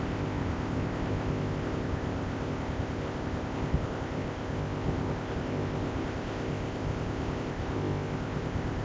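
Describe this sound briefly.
Steady outdoor background noise.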